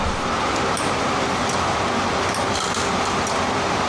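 A few scattered light clicks over steady background noise.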